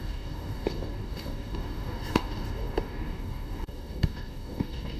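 Tennis rally on a hard court: sharp pops of racket strikes and ball bounces, roughly one every half second to second, the loudest about two seconds in, over a steady low rumble.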